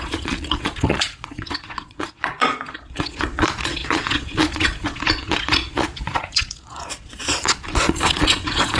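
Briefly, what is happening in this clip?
Wet eating sounds: glass noodles from a spicy beef-intestine hotpot being slurped and soft, chewy tripe chewed.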